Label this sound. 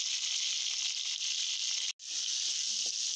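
frying oil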